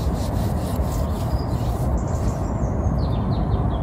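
A hand scrubbing a solar panel's glass with a cleaning pad in repeated rubbing strokes, which stop a little past halfway. A steady low rumble lies underneath.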